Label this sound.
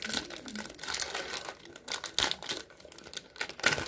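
card pack wrapper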